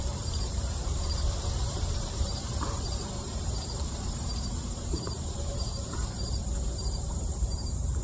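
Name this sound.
insect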